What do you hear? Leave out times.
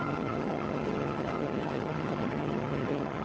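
Wind buffeting the microphone of a Harley-Davidson V-twin motorcycle at road speed, with the engine running steadily underneath.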